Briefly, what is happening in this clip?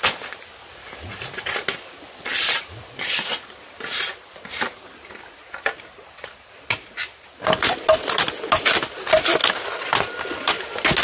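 A series of sharp knocks or chops.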